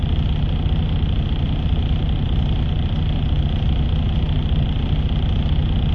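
Semi truck's diesel engine running steadily, heard inside the cab: an even low rumble with a faint high hiss over it.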